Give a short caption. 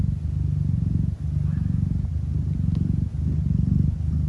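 Domestic cat purring as she nurses her newborn kittens.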